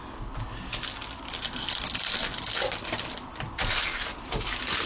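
Plastic foil wrapper of a trading-card pack crinkling as it is torn open and pulled off, in a run of short crackling bursts starting about a second in.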